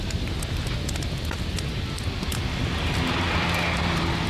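Open wood fire crackling with scattered small pops and one sharp crack about one and a half seconds in, over a low rumble of wind on the microphone. A soft hiss rises near the end.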